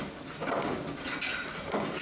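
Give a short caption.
Irregular knocks, clanks and scrapes of shoes and hands on the rungs of a rusty steel ladder during a climb down.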